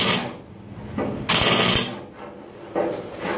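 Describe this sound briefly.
Welder laying short tacks along the seam of a sheet-steel floor pan.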